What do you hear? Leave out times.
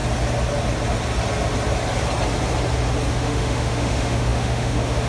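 New Idea 709 Uni-System power unit's engine running steadily under load, with its 868 forage chopper working through standing corn, heard from inside the cab as a continuous low drone.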